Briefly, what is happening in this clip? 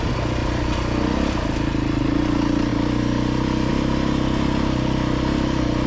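Beta 350 RR's single-cylinder four-stroke engine running steadily while being ridden, holding a fairly even pitch with small rises and dips as the throttle changes.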